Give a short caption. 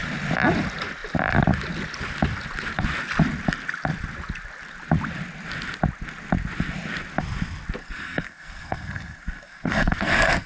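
Kayak paddle strokes splashing and river water rushing over a shallow riffle around a plastic kayak.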